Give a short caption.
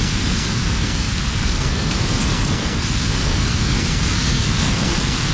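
Hurricane-force wind with driving rain: a loud, unbroken rush with heavy low buffeting of wind on the microphone.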